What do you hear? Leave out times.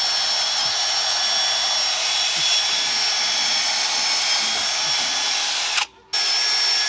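Cordless drill spinning a wire wheel against a rusty steel truck frame, scrubbing off surface rust and peeling paint: a steady high motor whine over scratchy brushing noise.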